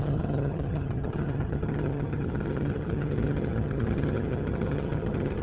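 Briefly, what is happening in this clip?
Red utility ATV engine starting from cold right at the turn of the key and running steadily and loudly.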